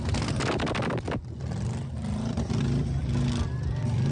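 Off-road tube-frame buggy's engine revving hard and rising and falling in pitch as it climbs over dirt mounds. For the first second and a half a loud rush of dirt thrown up by the spinning tyres sits over it, cutting off sharply.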